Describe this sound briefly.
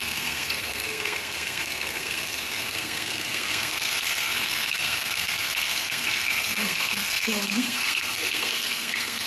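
Meatballs sizzling and crackling as they shallow-fry in hot oil in a frying pan.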